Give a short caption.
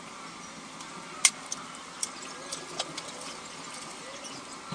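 A few faint, scattered clicks and taps from a steel window grill and a sheet of cardboard being handled.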